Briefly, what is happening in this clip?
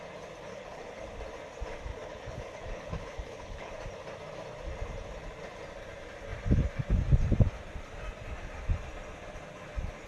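Steady mechanical hum and hiss.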